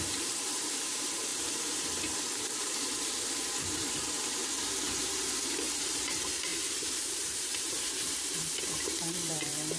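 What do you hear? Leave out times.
Chopped red onion and garlic sizzling in oil in an aluminium pressure-cooker pot, stirred with a wooden spoon that scrapes and knocks against the pot now and then.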